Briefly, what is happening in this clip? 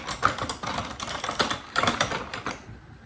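Quick runs of light clicks and rustles as small plastic Christmas decorations are handled and picked over on a tabletop, in two spells.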